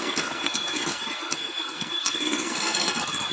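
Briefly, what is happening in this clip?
Electric hand mixer running steadily, its twin beaters whisking egg whites and sugar in a glass bowl, with a constant high whine. The whites are being beaten to stiff peaks.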